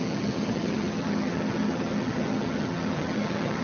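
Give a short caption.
A steady mechanical hum under a constant rushing noise, unchanging in level.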